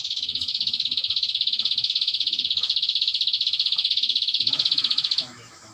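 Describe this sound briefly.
Prenjak alang-alang (a prinia) singing its long 'ngebren'.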